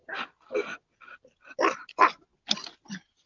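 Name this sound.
dog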